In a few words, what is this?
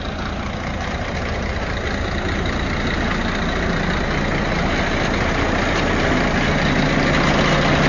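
truck engine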